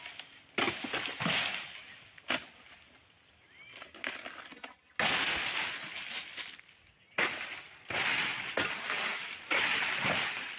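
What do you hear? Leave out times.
Long-pole harvesting sickle cutting at oil palm fronds and fruit-bunch stalks in repeated rasping strokes, with the fronds rustling and thrashing and a few sharp cracks. The strokes come in uneven bunches with short pauses between them.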